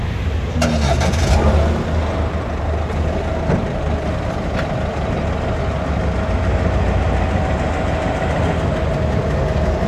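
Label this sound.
car engine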